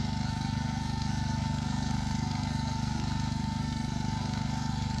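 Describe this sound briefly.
Small garden tractor engines running steadily in mud, with a thin, steady high whine over them.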